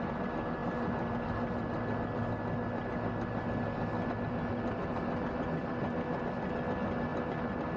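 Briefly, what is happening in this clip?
Electric anchor windlass motor starting and running steadily as it pays out anchor chain.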